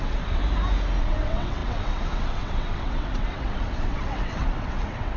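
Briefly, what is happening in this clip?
Road traffic: cars and taxis idling and moving in slow traffic close by, a steady low rumble. Indistinct voices of people walking are mixed in.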